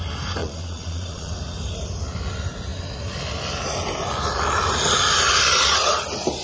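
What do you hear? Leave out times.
Electric RC truck running on a 2S LiPo, its motor whine and tyre noise growing as it drives toward the camera.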